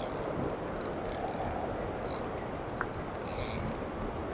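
Fixed-spool spinning reel whirring and clicking in four short high-pitched bursts while a hooked mullet is played on the rod.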